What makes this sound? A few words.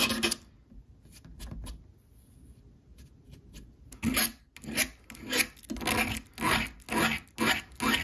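hand file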